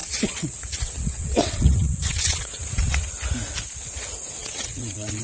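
Footsteps on a dirt path through grass and leaf litter, with the rustle of a carried plastic sack and low thuds from walking.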